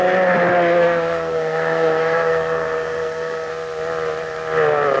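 Racing outboard motors running flat out on small race boats, a steady high engine whine from more than one motor. It fades a little in the middle and swells again near the end, its pitch dipping slightly as it does.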